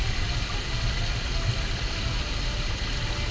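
Steady outdoor ambience by a swimming pool: a low, unsteady rumble with a faint, even hiss of water.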